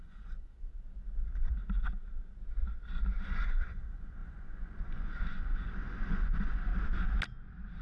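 Skis hissing through powder snow in waves as they turn downhill, over a low rumble of wind on the microphone. A single sharp click about seven seconds in.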